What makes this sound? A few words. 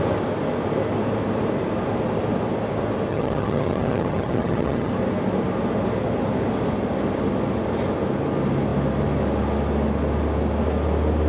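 jet engine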